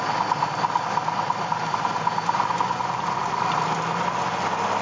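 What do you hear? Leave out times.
Single-engine Piper's piston engine and propeller heard from inside the cockpit.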